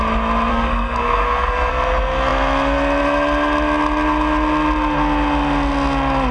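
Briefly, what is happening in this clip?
2003 Honda CBR600RR's inline-four engine running hard on track, heard from onboard. Its pitch rises and falls with throttle, with sudden jumps a few times at gear changes.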